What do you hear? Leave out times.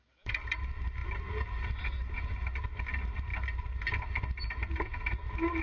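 Wind buffeting the microphone with the rattling and jolting of an all-terrain wheelchair rolling down a rough dirt track.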